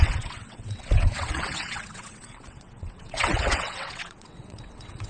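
A small pike splashing and thrashing at the surface as it is drawn into a landing net: a burst of splashing at the start, a short splash about a second in, and a longer bout of splashing about three and a half seconds in, over low rumbling on the microphone.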